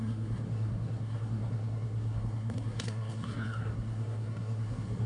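A steady low hum, with faint soft rustles and a light tick of a planner sticker sheet being handled about two and a half seconds in.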